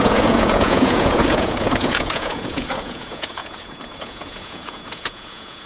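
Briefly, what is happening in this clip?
Irregular clicks and rattles inside a moving vehicle's cab.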